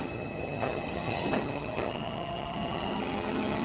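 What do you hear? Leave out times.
Alstom R160A-2 subway train departing from the station.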